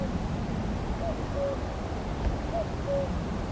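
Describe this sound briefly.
A bird calling in the distance.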